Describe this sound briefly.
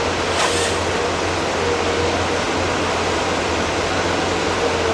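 Sifor 414 forestry harvester with its four-cylinder engine and hydraulics running steadily under work, a steady whine that sags in pitch briefly several times as the felling head is worked.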